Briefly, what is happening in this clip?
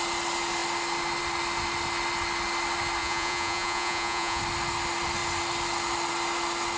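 Honeybees buzzing.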